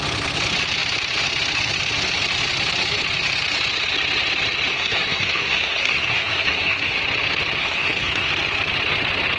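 Fiat 480 tractor's three-cylinder diesel engine running steadily.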